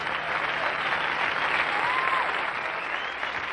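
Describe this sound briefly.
A crowd applauding, with a few short cheers rising above the clapping, fading out gradually.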